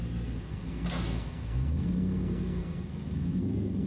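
Engine of an engine-swapped Kahn Land Rover Defender 110 running and revving, its low note rising and settling, with a brief whoosh about a second in.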